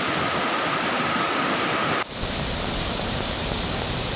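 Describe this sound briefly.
Floodwater of a mountain river in spate after a cloudburst, rushing loudly over rocks and debris.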